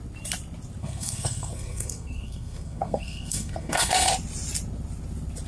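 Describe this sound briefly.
Scattered knocks, creaks and rustles from a motorbike loaded with oil palm fruit bunches being walked along a slippery path with its engine off.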